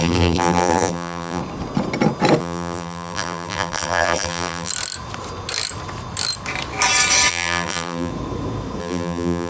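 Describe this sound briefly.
Steel pipes and clamp fittings of a pipe frame being put together: a series of separate sharp metallic knocks and clinks.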